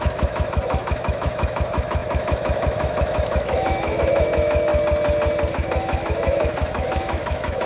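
Small electric motors and gearing of a homemade model tractor and drilling rig running with a rapid, even clatter. A whine comes and goes over it.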